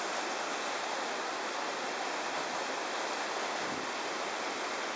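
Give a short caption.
Steady rushing of a mountain torrent and waterfall, an even wash of water noise.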